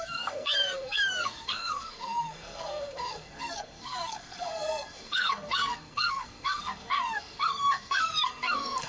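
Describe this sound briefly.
A litter of 34-day-old Entlebucher Mountain Dog puppies whining and yipping, many short falling whines overlapping one another.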